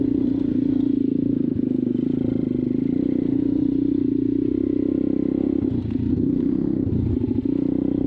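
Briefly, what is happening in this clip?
125cc motocross bike engine running as it is ridden over rough grassy ground, its pitch rising and falling with the throttle.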